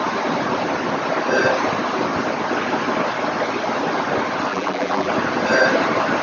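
Steady background hiss with two brief high-pitched blips, one about one and a half seconds in and one about five and a half seconds in.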